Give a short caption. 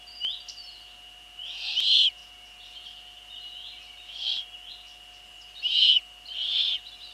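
Eurasian eagle-owl chick begging at the nest.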